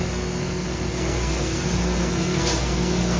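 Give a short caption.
Hitachi long-reach excavator working.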